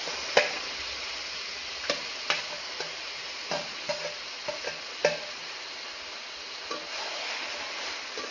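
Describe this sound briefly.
Chicken pieces frying in hot oil and masala in a steel kadai, sizzling steadily, while a spatula scrapes and knocks against the pan as it is stirred.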